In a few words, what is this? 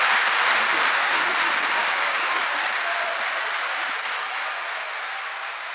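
applause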